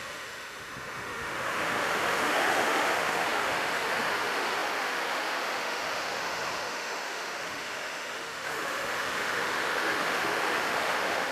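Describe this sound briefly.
Sea waves washing onto a beach, a steady surf that swells and eases.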